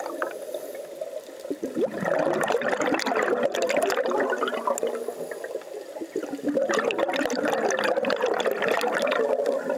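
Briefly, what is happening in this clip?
Scuba diver's exhaled bubbles from a regulator, heard underwater.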